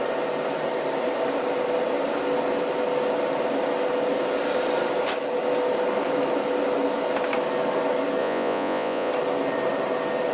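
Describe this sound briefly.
Steady hum and hiss of running machinery and ventilation, with a constant mid-pitched whine.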